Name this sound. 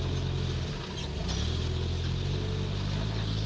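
engine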